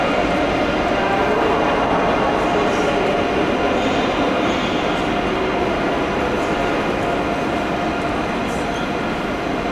Frankfurt (Main) Hauptbahnhof, Gleis - 3. April 2020, Gleis 9
The recording starts with a walk through a tunnel that connects the platforms. A man whistles to signal that I should move aside for the proper physical distance. He stresses his whistle with a gesture. On platform 9 a train is leaving. Nearly noone boarded. A train to Kiel is announced that I took since November several times at that day. I never made a recording. But the train was always packed. A lot of people were leaving, even more boarding. Today I saw perhaps ten people leaving the train, 15 people boarding, all rather young. The doors of the train are beeping as if this could help to get customers. An anouncement is made that people should take a certain distance to each other. The train to Kiel is leaving with a short delay. The sound of the engine is quite different from older ICEs. A walk through the main hall to a book shop marks the end of this recording.